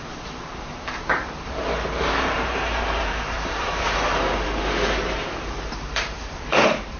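Rotary cutter blade rolling along a metal straight edge through several layers of folded cotton sheet: a soft, steady rasping hiss lasting a few seconds. Two sharp clicks come near the end.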